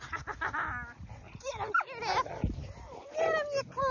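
Dalmatians vocalising in rough play: a string of short whining and yelping calls, several falling in pitch, with a single dull thump a little past the middle.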